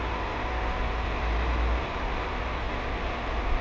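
Steady faint hiss with a low hum underneath, unchanging and without distinct events: the background noise bed of the recording.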